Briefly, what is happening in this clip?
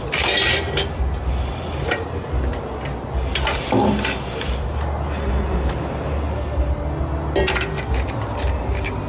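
Light metallic clicks and clinks of a motorcycle turn signal's chrome trim ring and lens being worked off by hand.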